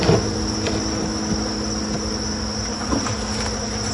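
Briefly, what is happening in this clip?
Disturbed honeybees at an opened hive giving a steady hum over a constant high-pitched chorus of night crickets.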